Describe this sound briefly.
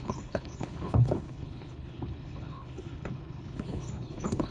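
Outdoor ambience.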